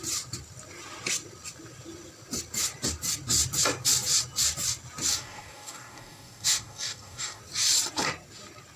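A spatula scraping and rubbing against a parotha on a nonstick tawa in short, irregular strokes, bunched between about two and five seconds in, with the loudest stroke near the end.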